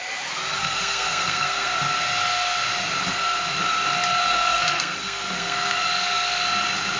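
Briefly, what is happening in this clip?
Xiaomi Dreame XR cordless stick vacuum running with its motorized carpet brush head, sucking up semolina from a tabletop: a steady high motor whine.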